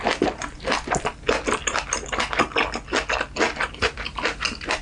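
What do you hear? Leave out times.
Close-miked eating.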